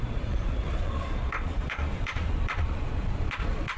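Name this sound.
transmission yoke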